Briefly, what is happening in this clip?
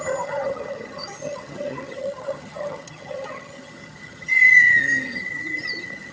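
Dogs baying and yelping far off, with birds chirping.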